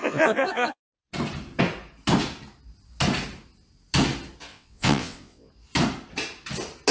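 Small dog jumping up again and again against a kitchen cabinet, its paws and body knocking the cupboard door and landing on a wooden floor: a run of sharp knocks about one every half to one second.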